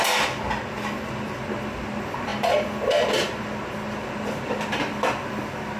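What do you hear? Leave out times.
Bread dough being kneaded by hand on a countertop: irregular thuds and slaps as the dough is pushed, folded and turned, over a steady low hum.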